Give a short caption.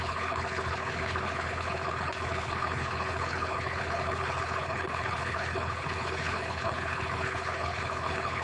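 Diesel engine of an abra, a wooden Dubai Creek water taxi, heard from on board: a loud, steady low drone with fixed hum tones, holding one speed throughout the crossing.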